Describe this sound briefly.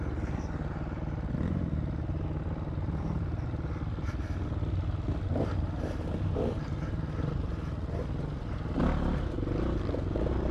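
Dirt bike engine running at low revs over a rough trail, with scattered knocks and rattles from the bike.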